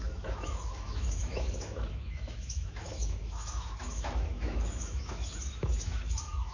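Small birds chirping over and over in short, high calls, over a steady low rumble.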